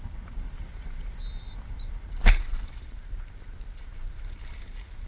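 Compound bow firing a bowfishing arrow into shallow water: a single sharp snap of the released string about two seconds in, over a steady low rumble.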